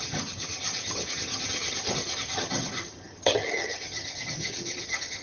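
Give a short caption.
Felt-tip pen colouring on paper.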